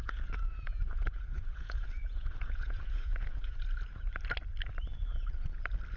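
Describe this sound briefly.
Water sloshing and gurgling around a dog-mounted GoPro as the dog swims, a heavy rumble with scattered splash clicks and a steady hum underneath.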